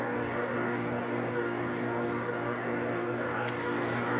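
Metal lathe's electric motor running with a steady hum.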